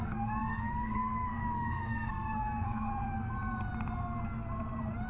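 Fire truck siren wailing, its pitch rising for about a second and a half, then falling slowly and starting to rise again near the end, with a short repeated tone about twice a second. Underneath is the steady low rumble of the ladder truck's Caterpillar C12 diesel and road noise in the cab.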